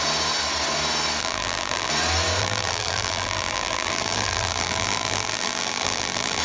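Toyota Corolla/Levin 1.2-litre turbocharged four-cylinder engine revved up to about 2000 rpm and let back down several times, then held steady. No whistle is heard: the whistle came from a cracked bracket below the turbocharger resonating, and the bracket has been replaced with the improved two-bolt version.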